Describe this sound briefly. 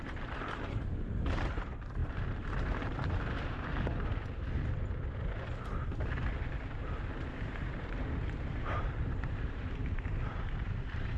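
Downhill mountain bike running down a dirt trail: knobby tyres rolling on the ground and the bike rattling and knocking over bumps, under a heavy rumble of wind across the camera microphone.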